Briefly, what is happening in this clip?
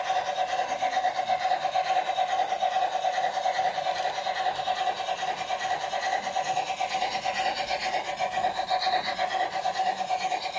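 LGB garden-scale model trains running on the layout.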